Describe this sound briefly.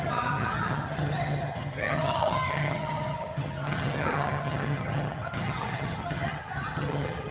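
Basketball dribbled and bounced on a wooden sports-hall floor during play, with players' and spectators' voices calling out throughout.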